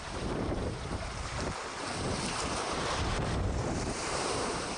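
Wind buffeting the microphone in gusts over choppy water lapping.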